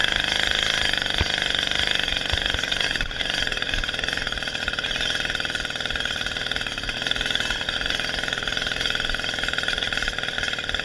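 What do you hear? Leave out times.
Small petrol engine of a motorized bicycle running under way, its revs rising and falling as the throttle is worked back and forth to keep the sticking carburettor from hanging open.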